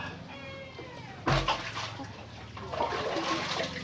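A short animal call with falling pitch, then a sudden loud thump about one and a half seconds in, followed by water splashing steadily onto a wet concrete floor.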